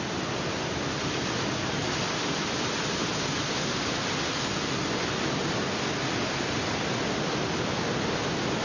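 Heavy sea surf breaking over coastal rocks: a loud, steady rush of water and spray that fades in at the start and fades out at the end.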